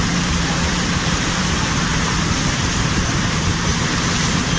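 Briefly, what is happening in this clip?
A vehicle's engine running with a low hum, under the steady rush of muddy floodwater churning alongside it.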